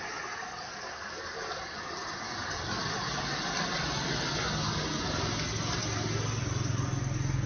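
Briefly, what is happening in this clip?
Rushing water and rain on a flooded road.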